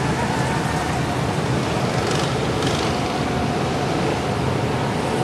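Steady rushing noise, with faint voices in the background about half a second in.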